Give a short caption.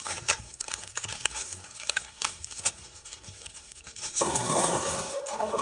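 Metal scraper blade rasping across a cement screed floor in quick repeated strokes, scraping off sand and residue over a resin-filled crack.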